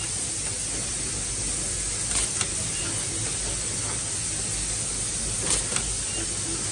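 Automatic nylon cable tie machine cycling on bundles of PV cable: twice, a tie is shot and cinched, each cycle ending in a quick pair of sharp clicks, over a steady low hum.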